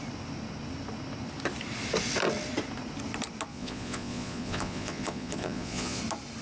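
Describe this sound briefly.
Hands working plastic quick-splice wire connectors and wiring.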